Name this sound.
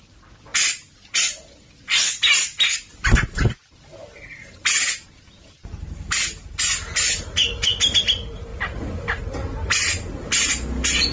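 bulbul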